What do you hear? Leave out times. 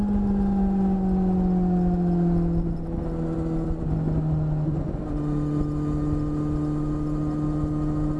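BMW S1000RR's inline-four engine through an Akrapovic exhaust, heard from the rider's seat.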